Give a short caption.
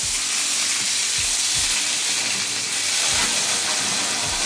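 Chicken fillets sizzling steadily on a hot cast iron grill pan, a dense even hiss of frying fat and marinade.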